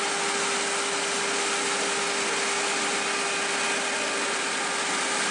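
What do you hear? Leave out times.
Volvo FH16 700 heavy-haulage prime mover, with its 16-litre six-cylinder diesel, hauling a CAT 793F mining dump truck on a multi-axle trailer past at close range: a steady, loud rush of diesel engine and tyre noise with passing traffic.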